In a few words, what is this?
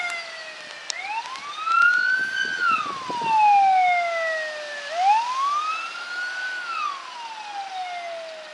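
siren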